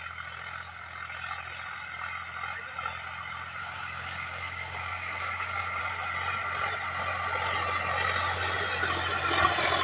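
Sonalika Sikander RX DLX tractor's diesel engine running steadily as it pulls a rotavator through dry soil, the tilling blades churning the earth. It grows louder as it approaches and is loudest about nine and a half seconds in.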